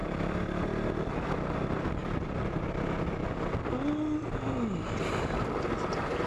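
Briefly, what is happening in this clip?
Motorcycle engine running steadily under way, with wind rushing over the microphone.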